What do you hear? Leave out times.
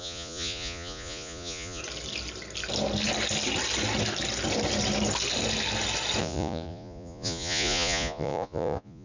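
Kitchen tap running into a stainless-steel sink, splashing on a plate while peeled cassava is rinsed by hand. Before it comes the scrape and knock of a knife cutting the cassava.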